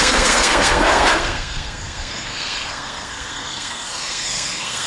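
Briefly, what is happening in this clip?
The twin turbines of a Skymaster A-10 Warthog scale RC jet running: a high whine over a dense jet rush.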